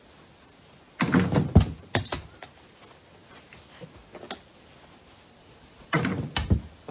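Knocks and thumps from a toddler moving about and bumping toys on the floor, in two short clusters: one about a second in, the other near the end.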